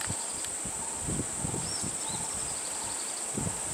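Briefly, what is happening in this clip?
Steady high-pitched insect drone in forest, with a few faint bird chirps and scattered soft low thumps.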